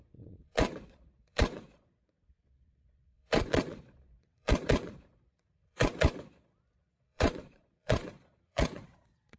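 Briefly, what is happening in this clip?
AR pistol with a 10-inch 5.56 barrel firing steel-case .223 ammunition semi-automatically: a string of about thirteen shots at an uneven pace, several in quick pairs.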